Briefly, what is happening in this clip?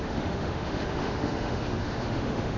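Steady, dense urban background noise: a low rumble like traffic, with no distinct events standing out.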